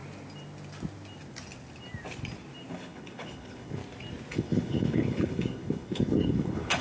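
Scattered faint clicks, then a cluster of low knocks and thumps from about halfway in as the driver steps up into the cab of a UPS package truck.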